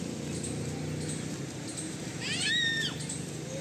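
A single short, high-pitched animal call, rising then falling in pitch, about two and a half seconds in, over a steady low background rumble.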